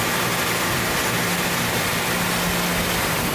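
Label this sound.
CNC mill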